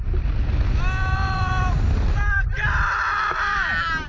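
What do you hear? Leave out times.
Riders on a reverse-bungee slingshot ride screaming as they are flung and bounced, a long string of high-pitched screams one after another with short breaks between, over a steady low wind rumble on the microphone.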